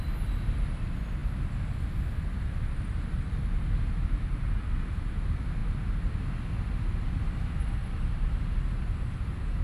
赤土崎公園, Hsinchu City - City Ambiences
Off hours, in the park, traffic sound, City Ambiences, Binaural recordings, Sony PCM D100+ Soundman OKM II
East District, Hsinchu City, Taiwan